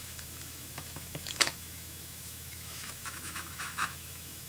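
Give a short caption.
Pen tip scratching on paper in short quiet strokes, coming in clusters with pauses between them.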